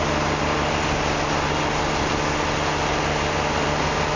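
Motorboat engine running steadily under way while towing a wakeboarder, with the wake water and wind rushing.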